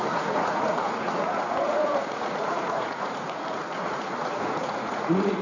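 Audience applauding, a steady dense clapping, with a voice starting to speak over it near the end.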